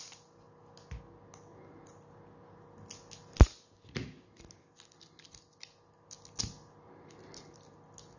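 Scissors snipping and fingers picking at the plastic shrink-wrap seal on a liquid foundation bottle's cap: scattered small clicks and crinkles, with one sharp, loud click a little over three seconds in.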